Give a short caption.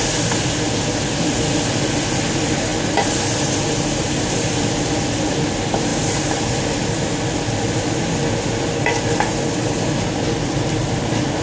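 Beef and vegetable stir-fry sizzling in a frying pan while it is stirred.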